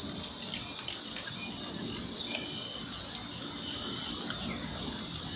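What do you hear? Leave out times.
Steady chorus of insects in the evening, a continuous high-pitched trilling that runs unbroken.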